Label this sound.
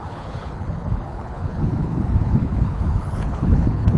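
wind noise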